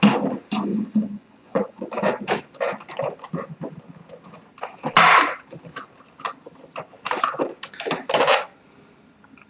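Hands handling a plastic continuous-ink-system tank unit and its tubing: scattered light clicks and rustling, with one sharp knock about four and a half seconds in.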